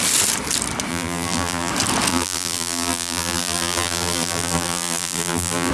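Footsteps on a concrete footpath with rustling and scuffing, swelling into a rush of noise from about two to five seconds in, with a low hum underneath near the end.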